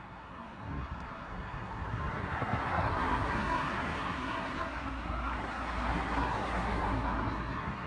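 A car driving past along the road close by, its tyre and engine noise swelling over the first few seconds and then holding steady.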